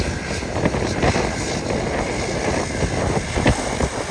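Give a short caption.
Gusty wind buffeting the microphone: a continuous rushing rumble, heaviest in the bass, rising and falling in uneven swells.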